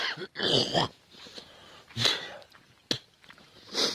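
A person breathing hard and puffing close to the microphone, with several loud exhalations, short after short, while walking uphill. A sharp click comes about three seconds in.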